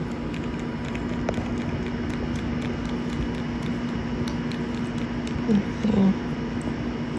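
A kitten purring steadily while kneading a fleece blanket, with faint soft clicks; two short low vocal sounds come about six seconds in.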